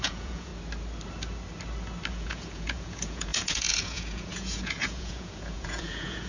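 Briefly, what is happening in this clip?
Small RC disc-brake caliper and disc parts clicking and clinking as they are handled and pushed into place.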